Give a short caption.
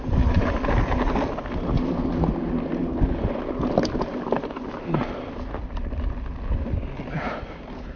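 Mountain bike riding down a rough, rocky trail.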